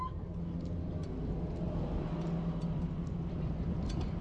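Wind rushing over a handlebar-mounted action camera's microphone, with tyre rumble from a bike rolling on its back wheel over tarmac: a loud, steady rush with a low hum. A short high note rises and then holds right at the start, and a few faint clicks come later.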